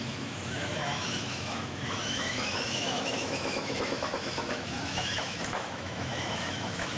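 Radio-controlled monster trucks' electric motors and geared drivetrains whining, the pitch rising and falling with throttle, with a few sharp clicks and knocks as they drive over dirt.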